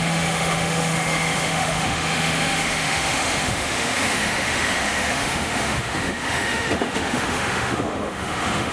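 Wheel loader's engine running steadily as it pushes a boat trailer down a slipway, with wind on the microphone. A low hum in the engine sound drops away about three seconds in.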